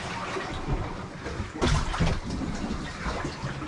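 Seawater sloshing and washing around the holed hull of a sailboat aground on rocks, heard from inside its cabin. A knock sounds about two seconds in and a fainter one near the end.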